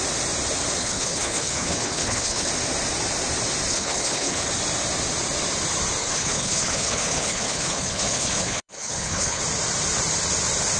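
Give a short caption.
Waterfall rushing down rock, a loud, steady roar of falling water.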